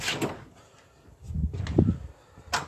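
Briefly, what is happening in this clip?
Irregular knocks, clunks and rustling handling noises.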